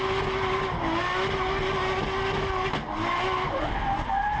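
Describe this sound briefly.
800 hp Nissan S15 Silvia drift car heard from inside the cabin, its engine revving hard, the pitch climbing and dropping again and again as it is driven sideways. Tyres are skidding and squealing throughout.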